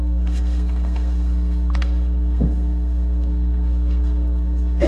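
Steady low electrical hum from the sanctuary's sound system, with a few faint knocks and rustles of handling at the pulpit and a brief louder noise just before the end.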